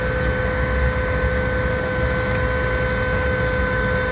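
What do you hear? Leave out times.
Steady electrical-sounding hum: a constant tone with evenly spaced overtones over a low, even rumble.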